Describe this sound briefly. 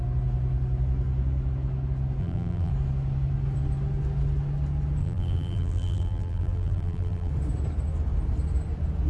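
Scania multi-axle coach's engine running under way, heard from inside the driver's cabin.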